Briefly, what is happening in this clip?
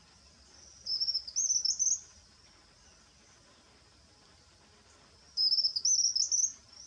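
White-throated kingbird singing.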